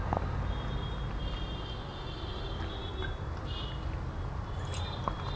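A man gulping water from a bottle over a steady low background rumble, with a few small clicks.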